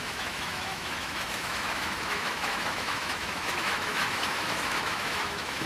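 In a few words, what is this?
hiss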